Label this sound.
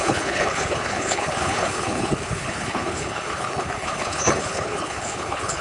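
dump truck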